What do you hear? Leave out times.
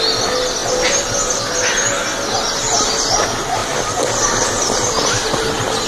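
Forest ambience: footsteps on a dry, leaf-strewn dirt track.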